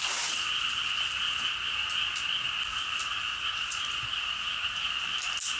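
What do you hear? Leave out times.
A steady nighttime chorus of frogs calling without a break.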